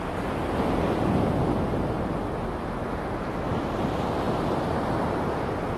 Sizihwan, Gushan District, Kaohsiung - on the beach
Sound of the waves, on the beach
Zoom H2n MS+XY